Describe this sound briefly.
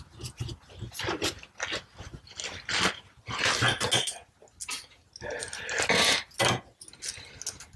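Irregular crunching, scraping and clicking of metal.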